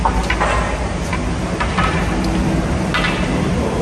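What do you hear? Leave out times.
Light, sharp clicks or taps at irregular intervals, about eight in all, each with a short ring, over a steady low background hum.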